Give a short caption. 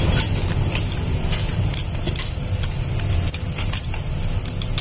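Small clicks and taps of plastic and metal parts of a photocopier's waste-toner drive assembly being handled and worked apart by hand.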